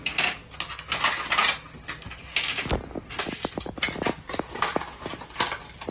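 Small cardboard box of plastic toy soldiers being handled and turned over in the hands: a run of light irregular taps, scrapes and rustles, with one louder knock midway.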